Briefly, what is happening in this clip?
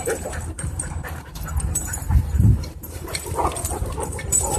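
Dogs play-fighting: a wolf dog, a German Shorthaired Pointer and a puppy wrestling, with short growls, yips and whines.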